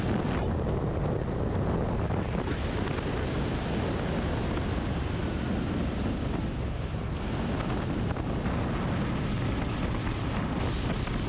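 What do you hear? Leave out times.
Loud, steady wind rushing over the microphone of a motorcycle riding at road speed.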